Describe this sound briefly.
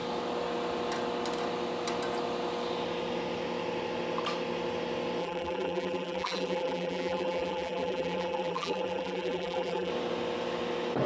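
Steady electrical hum and fan noise from a Heathkit SB-220 linear amplifier running a 3-500Z tube, with several light clicks and knocks scattered through it.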